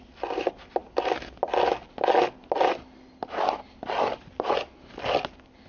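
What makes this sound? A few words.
chopping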